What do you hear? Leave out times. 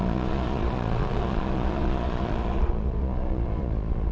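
Modified 5.7-litre Hemi V8 under full-throttle acceleration under a bridge, heard from inside the cabin.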